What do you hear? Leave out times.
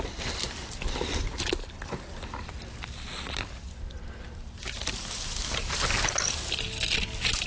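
Scattered cracks and rustles of branches being pulled and handled, with some sloshing water, over a steady low rumble of wind: a fishing line snagged in branches at the water's edge being worked free.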